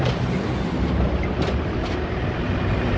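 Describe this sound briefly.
Steady rumbling background noise with a low hum, broken by a few faint clicks.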